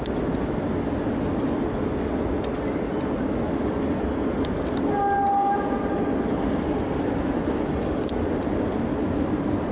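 Steady low rumble of a coupled pair of Tatra T3 trams approaching on the rails, with a short horn note of about half a second just after five seconds in and a few faint sharp clicks.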